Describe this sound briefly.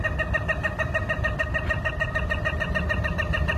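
Car engine being cranked by its starter motor over and over without catching: a steady whine pulsing in a fast even rhythm over a low rumble.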